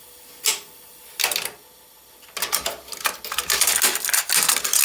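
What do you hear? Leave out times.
Plastic clicks and rattles of a compact cassette being handled in the open cassette door of a Kenwood KX-67W cassette deck.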